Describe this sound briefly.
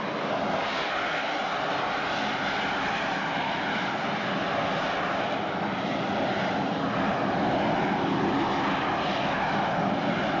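AV-8B Harrier II's Rolls-Royce Pegasus turbofan running at high power as the jet hovers on vectored thrust: a loud, steady jet noise that wavers slightly in tone and level.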